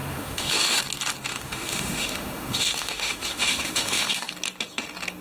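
Small coloured gravel stones clattering and rattling against a plastic toy dump truck and the tabletop: a burst about half a second in, then a longer run of clicks from about three seconds to nearly five.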